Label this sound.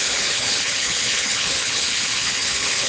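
angle grinder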